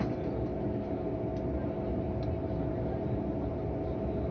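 Inside the car of an MTR M-Train electric multiple unit running steadily: an even rumble of the running gear with a constant hum, and a faint click about a quarter-second in.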